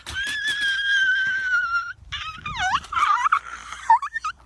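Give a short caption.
A dog whining: a quick run of sharp short yips.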